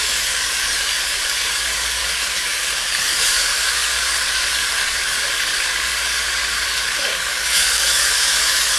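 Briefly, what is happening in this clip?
Oxtails sizzling as they sear in hot olive oil and melted light brown sugar, the browning stage before pressure cooking.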